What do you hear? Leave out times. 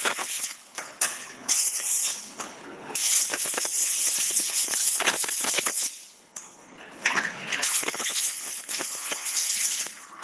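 Hand work on a Stihl MS 661 chainsaw being taken apart: clicks, knocks and clatter of its plastic cover, screws and tools.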